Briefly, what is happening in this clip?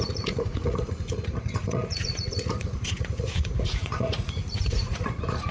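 Crabs being cleaned by hand: shells and legs cracked and snapped off, giving scattered sharp clicks and snaps at an uneven pace.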